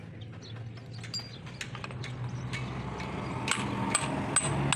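Hand hammer striking the steel carrier housing of a truck differential: four sharp, ringing metal blows about half a second apart near the end, after a few lighter clinks of parts being handled.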